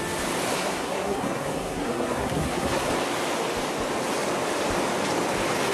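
Ocean surf breaking and washing up a sandy shore, a steady rush, with light wind buffeting the microphone in low thumps.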